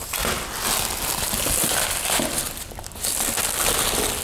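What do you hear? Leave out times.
Thin plastic shrink wrap being pulled off a laptop box by its pull tabs.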